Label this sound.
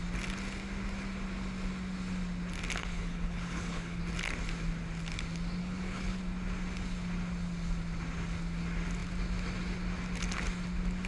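jet ski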